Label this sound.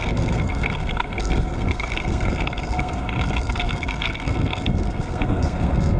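wind noise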